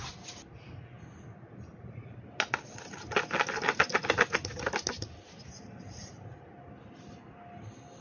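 Threaded steel rod rattling and scraping against the metal of an old spin-on oil filter as it is pushed into the filter's centre hole: a quick run of metallic clicks lasting about two and a half seconds, starting about two and a half seconds in, with light handling noise around it.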